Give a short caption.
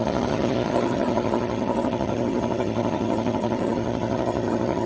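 Honda RC213V MotoGP bike's V4 engine running at a steady idle.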